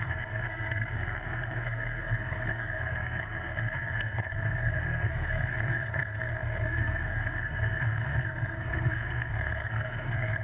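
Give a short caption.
Off-road buggy engine running loudly and fairly evenly at speed, heard up close from a camera mounted on the buggy's frame beside the engine.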